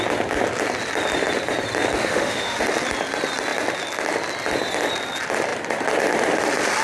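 Aerial fireworks display going off: a dense, continuous crackle of bursting shells and pops, with short high falling whistles repeating about once a second.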